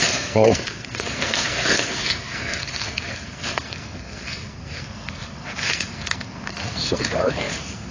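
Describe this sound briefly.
Footsteps crunching through dry leaf litter and brush.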